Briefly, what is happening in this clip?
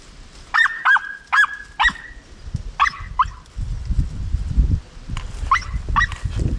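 Podenco hounds giving short, high yelps, single and in quick pairs, as they hunt rabbit in the brush.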